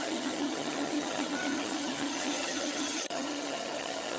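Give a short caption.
Bench grinder running a wire wheel, with the broken steel kickstand pieces pressed against it to brush the break faces clean before welding. A steady motor hum under a scratchy hiss.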